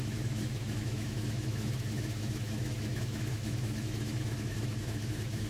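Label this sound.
car engine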